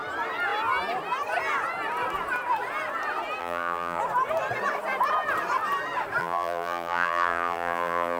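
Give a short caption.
A crowd of voices, many of them children's, chattering and calling over one another.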